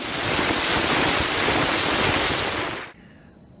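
A loud, even rush of noise from battlefield weapon fire kicking up a large dust cloud. It lasts about three seconds and then stops abruptly.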